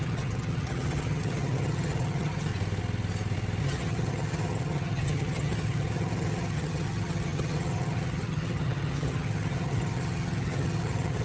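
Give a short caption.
Diggit EM15 mini excavator's engine running steadily, with scattered cracks and clatter over it.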